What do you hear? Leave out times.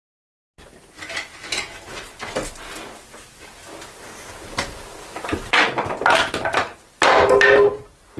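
OSB boards being lifted and slid off a stack: wood scraping and rubbing against wood.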